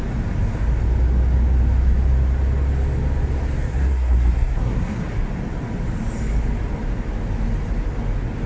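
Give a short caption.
A car driving through city traffic: a steady low engine and road rumble that swells and eases as it moves.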